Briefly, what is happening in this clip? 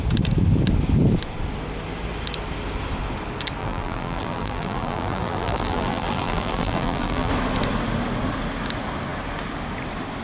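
Street traffic noise: a car goes by.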